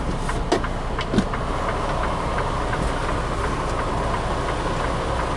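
Semi-truck diesel engine idling steadily, heard from inside the cab with the driver's door open, with one sharp click about half a second in.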